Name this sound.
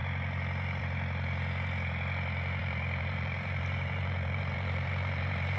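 tractor engine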